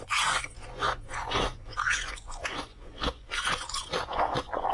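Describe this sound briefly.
Crunching of frosty coloured ice cubes being bitten and chewed, close to the microphone, in a dense, irregular run of crunches.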